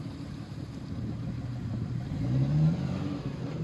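Jeep Cherokee XJ engine working under load as the 4x4 crawls through a rocky stream ditch, revving up about two and a half seconds in and easing off again.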